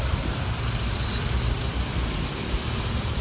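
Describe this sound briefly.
Steady low outdoor rumble.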